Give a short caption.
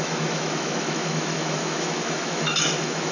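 Steady hum of a running fan.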